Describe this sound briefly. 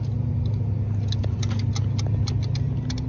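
Scattered sharp metallic clicks and clinks as channel-lock pliers and hand tools work on the Bobcat T650's oil drain tube fitting. Underneath runs a steady low machine drone.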